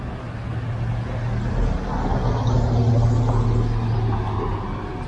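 A van driving past on the street, its engine hum and tyre noise swelling to a peak about halfway through, then fading as it moves on.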